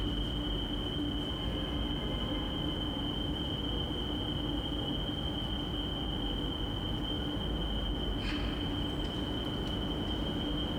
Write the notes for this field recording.
The arch into Ritterhof is closed by very impressive iron barred gates. One can only stand and look through while the traffic behind speeds past. An alarm rings forever. Two magpies fly over in silence.